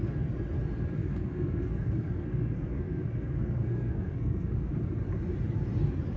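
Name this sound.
car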